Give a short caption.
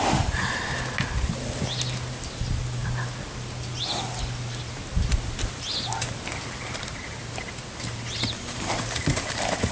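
Mustangs walking about on packed dirt: scattered dull hoof steps with a few sharper knocks, over a steady low hum.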